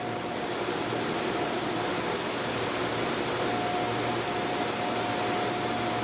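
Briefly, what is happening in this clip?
Machinery of a Tower of Terror drop-lift hoist running with a steady hum.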